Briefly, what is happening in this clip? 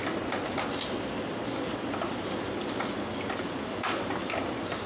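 Scattered, irregular light metal clicks and taps of a hand wrench working the bolts and terminal on a starter motor.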